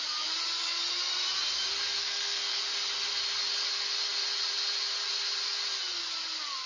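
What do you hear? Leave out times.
Brushless motor of a modified Makita cordless drill, under sensorless control, spinning up to a higher speed with a rising whine. It holds a steady speed.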